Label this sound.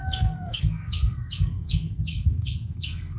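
chirping animal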